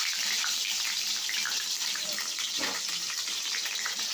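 Brinjal (eggplant) slices sizzling as they fry in very hot oil: a steady hiss with scattered small crackles.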